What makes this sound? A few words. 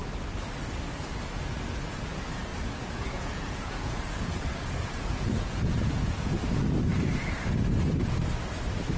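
wind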